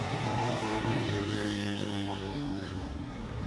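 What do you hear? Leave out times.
Fast sport vehicles passing close by at speed, engines running hard, in three short stretches split by two abrupt silent cuts. In the first two, the engine note falls in pitch as the vehicle goes past.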